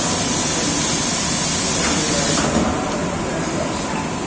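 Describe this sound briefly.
Semi-automatic blister forming machine running its forming cycle.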